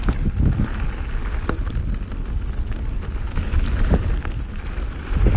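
Mountain bike riding down a dirt singletrack: a steady rumble of tyres on the trail and wind on the microphone, with frequent sharp clicks and rattles from the bike.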